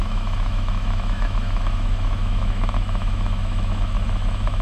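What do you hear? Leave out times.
Cessna 208B Grand Caravan's turboprop engine and propeller heard inside the cockpit on approach to landing.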